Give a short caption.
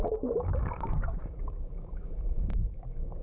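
Muffled water sloshing and gurgling heard through a waterproof camera housing held underwater in the shallows, stirred by a dog wading beside it.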